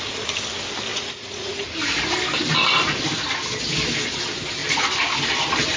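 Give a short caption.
Marinated, rice-flour-coated chicken pieces deep-frying in well-heated oil in a wok-style pan: a steady loud sizzle and bubbling.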